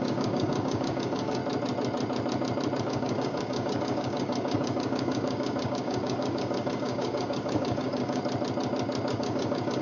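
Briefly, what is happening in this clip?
Domestic sewing machine stitching steadily at speed, its needle going rapidly up and down through a quilt during free-motion quilting.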